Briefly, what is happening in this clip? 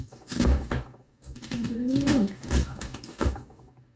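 A kitchen knife slicing through a head of raw cabbage on a cutting board: runs of crisp crunching cuts and knocks on the board, separated by short pauses.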